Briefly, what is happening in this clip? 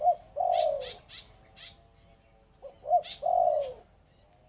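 A dove cooing over and over.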